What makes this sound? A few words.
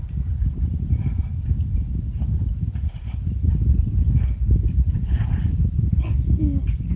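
wind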